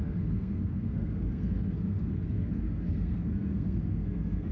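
Cabin noise inside a Boeing 737-800 on approach, low over the ground: a steady low rumble of its CFM56 jet engines and the airflow over the airframe.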